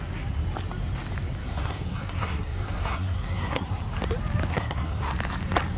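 Footsteps on a gravel path, a scatter of short crunching steps, over a steady low rumble on the microphone.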